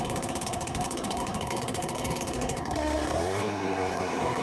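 The two-stroke engine of a Makita petrol disc cutter runs steadily at a fast idle just after a cold start, with the choke flicked to its next position. About three seconds in it rises briefly, then its pitch falls steadily as it slows.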